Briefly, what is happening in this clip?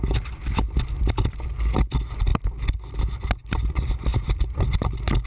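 Wind buffeting the microphone aboard a Laser 2000 sailing dinghy heeled in fresh, gusty wind, over the rush of water and spray along the hull.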